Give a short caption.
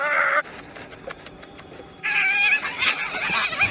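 A man screams.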